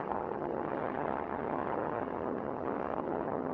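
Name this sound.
fire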